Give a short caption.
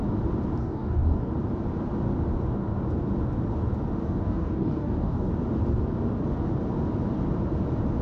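Steady road and engine noise of a car driving at highway speed, heard from inside the car.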